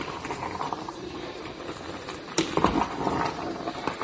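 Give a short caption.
Wooden spatula stirring and lifting creamy pasta in a stainless steel pot, with irregular knocks and scrapes against the pot.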